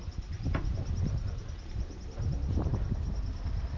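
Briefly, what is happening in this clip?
Sailing yacht's inboard diesel engine running with a steady low rumble.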